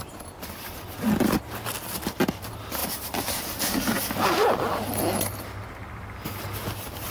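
Zipper on a fabric winch carry bag being pulled shut, with the bag rustling as it is handled: irregular pulls and scrapes, one sharp click about five seconds in.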